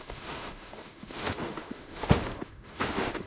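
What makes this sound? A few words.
footsteps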